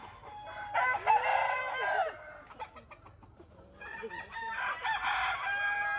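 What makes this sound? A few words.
rooster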